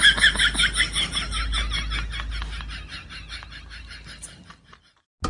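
A rapid, even series of high chirping calls, about five a second, that slowly fade away and stop about four and a half seconds in.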